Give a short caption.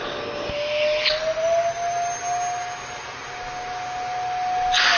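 A Zero G vacuum cleaner's motor runs with a steady whine during a sealed-suction (working vacuum) test with a gauge on the wand.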